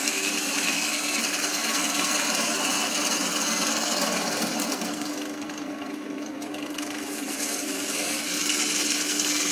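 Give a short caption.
A few light clicks.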